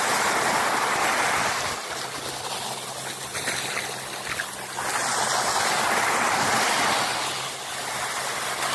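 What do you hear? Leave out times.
Small surf waves breaking and washing up a sandy beach.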